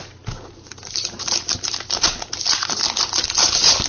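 Trading cards being flipped through and slid against one another by hand: a dense run of quick papery clicks and scrapes that builds from about a second in.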